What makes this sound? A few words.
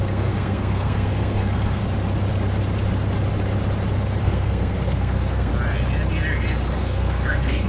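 aircraft engine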